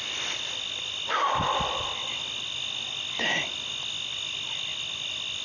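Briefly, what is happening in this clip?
Steady, shrill chorus of crickets and other field insects at dusk.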